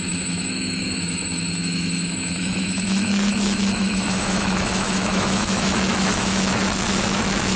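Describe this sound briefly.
Quadcopter's electric motors and propellers buzzing steadily, picked up by a camera mounted on the craft.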